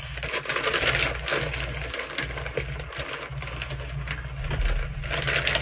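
Doritos tortilla chips crunching as they are chewed, mixed with the crinkle of the foil chip bag being handled. A dense crackling full of small clicks, louder about half a second in and again near the end.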